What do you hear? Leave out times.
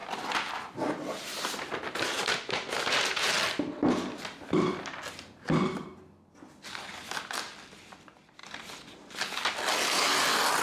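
Protective wrap sheet crinkling and rustling as it is peeled off a MacBook Pro's aluminium lid.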